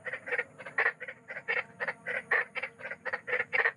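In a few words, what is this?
frog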